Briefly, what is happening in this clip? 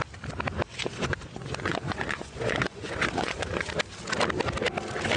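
Coca-Cola drink cans tumbling and bouncing down concrete steps.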